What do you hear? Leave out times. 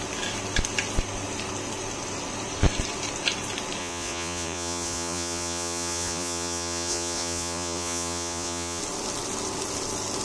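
Sliced onions sizzling steadily in hot oil in a non-stick pan.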